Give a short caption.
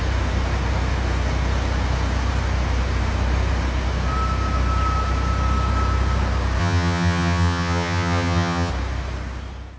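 Steady loud rushing roar of a river in flood, with a deep rumble underneath.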